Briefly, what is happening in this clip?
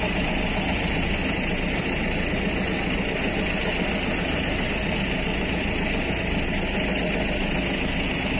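Steady low engine hum with a constant hiss, from road vehicles idling at the crossing. No bell or warning rhythm is heard.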